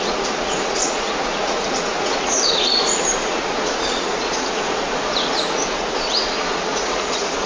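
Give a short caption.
Small birds chirping in short, high, scattered calls over a steady outdoor background hiss with a faint low hum.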